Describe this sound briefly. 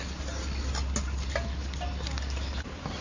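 Dry red onion skin crackling and tearing as it is peeled with a knife, in scattered short crisp clicks.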